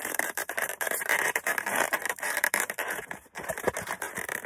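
A cardboard Pokémon TCG collection box being torn and pried open by hand: dense tearing and scraping with many small clicks, pausing briefly about three and a half seconds in.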